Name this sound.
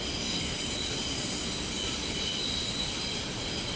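train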